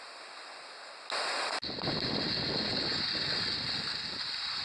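Wind rushing on the camera microphone, louder and gustier after about two seconds, with sharp clicks about a second and two seconds in where the recording is cut.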